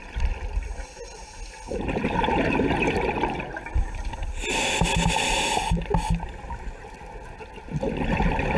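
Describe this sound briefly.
Scuba diver breathing underwater through a regulator: a short hiss on each inhale and a longer rush of bubbles on each exhale.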